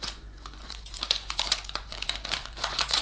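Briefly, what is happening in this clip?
Waxed paper wrapper of a 1982 Topps baseball card wax pack being peeled and torn open by hand.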